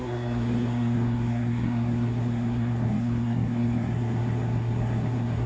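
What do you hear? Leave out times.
Rotax 4-TEC 250 engine of a boat running steadily under way during its break-in, with a thin high whine over the engine note.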